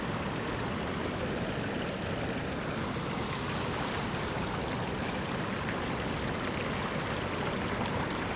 Zagreb, Hrvatska - Water stream
Water stream on the Sava river, recorded with Zoom H4n.
Zagreb, Croatia